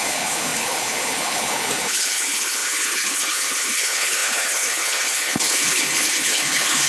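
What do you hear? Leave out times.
Horizontal band sawmill running, its band blade sawing through a large log: a dense, steady mechanical noise whose character changes abruptly several times.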